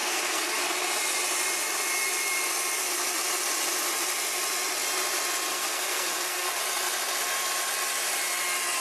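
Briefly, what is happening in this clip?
Stihl battery chainsaw running and cutting into a wooden log, carving the deep top-to-bottom grooves of a pumpkin's ridges.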